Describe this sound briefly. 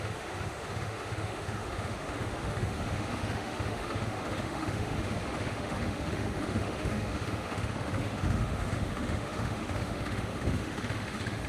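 New Holland tractor's diesel engine running steadily under load, towing a boat trailer by cable across wet sand, over the wash of breaking surf.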